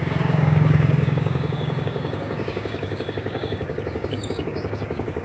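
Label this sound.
motor vehicle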